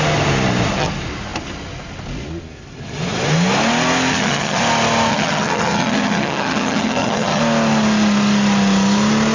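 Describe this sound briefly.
Car engine revved hard under load.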